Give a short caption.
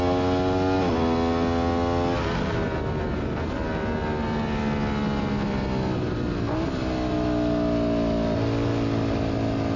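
Aprilia RS 660's parallel-twin engine under hard acceleration heard from onboard.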